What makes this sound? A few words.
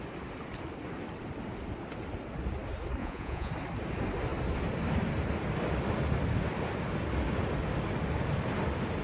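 rushing water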